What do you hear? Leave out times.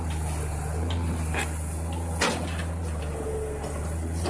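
Large Kobelco SK480 hydraulic excavator running steadily under load while its single ripper tooth tears into rocky ground. Sharp knocks and scrapes of rock against the steel tooth come at irregular moments over the drone.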